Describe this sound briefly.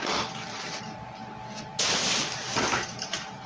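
Cardboard box and packaging being handled and pulled apart.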